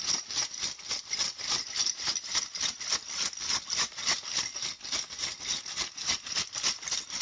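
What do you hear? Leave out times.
Metal bottle caps rattling and clinking against each other as a bag of them is shaken over and over in a fast, even rhythm.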